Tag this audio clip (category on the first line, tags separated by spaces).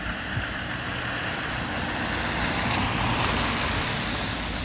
Soundscapes > Urban
car vehicle traffic